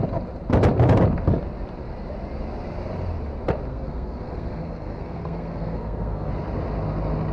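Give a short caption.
A van reversing into a stationary motorcycle: two sharp knocks.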